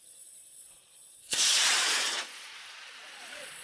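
Model rocket motor igniting about one and a half seconds in: a sudden loud rushing hiss of exhaust for about a second, then a quieter steady hiss as the motor keeps burning.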